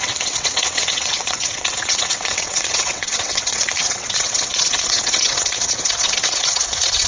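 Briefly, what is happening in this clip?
Steady rain falling, a dense crackling patter of many small drops.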